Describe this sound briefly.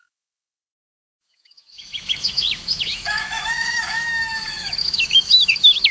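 Dusk insect and frog chorus.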